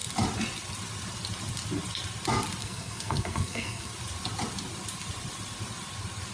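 Ghee sizzling in a kuzhi paniyaram pan as the cooked paniyarams are lifted out, with sharp clicks and knocks against the pan, the loudest about two seconds in. The sizzle cuts off suddenly near the end.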